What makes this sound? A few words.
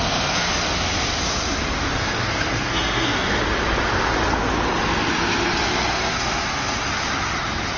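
fire engine siren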